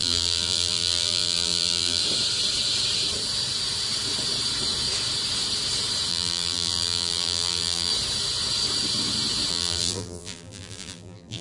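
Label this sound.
water tap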